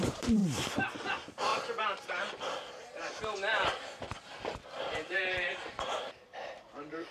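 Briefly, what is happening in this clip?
Boxing gloves striking a freestanding heavy bag in a run of punches, heard as short sharp thuds scattered through, under a voice.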